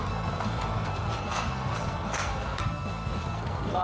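A golf wedge strikes a ball off an artificial-turf range mat, one short sharp click near the end of the third second, over a steady low background rumble.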